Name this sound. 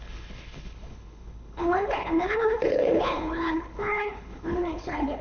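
cereal pouring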